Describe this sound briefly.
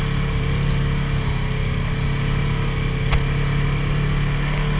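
A side-by-side UTV's engine running under way on a muddy trail, its pitch rising and falling over and over as the driver works the throttle.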